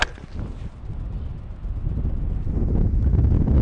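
A driving iron strikes a golf ball off the tee once, a single sharp crack just after the start. Wind then rumbles on the microphone, growing louder toward the end.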